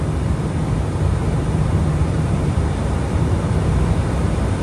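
Steady noise heard aboard an Airbus A320: an even rush of air and engine sound with a low steady hum underneath, unchanging throughout.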